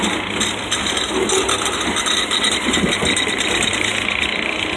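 Freight train of open-top gondola cars rolling past: a steady rumble of steel wheels on rail with irregular clicks and clanks, and one louder knock about three seconds in.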